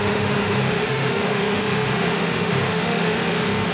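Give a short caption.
Vermeer SC352 stump grinder's engine running steadily as the machine is driven and manoeuvred, with a steady hum held over the engine note.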